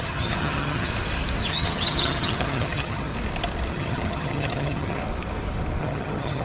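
Steady wind rush on the microphone and tyre noise from a bicycle rolling along a paved street, with a brief cluster of high chirps about one and a half seconds in.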